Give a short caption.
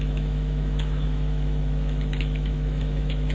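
Computer keyboard typing, a scattering of short, irregular key clicks over a steady electrical hum.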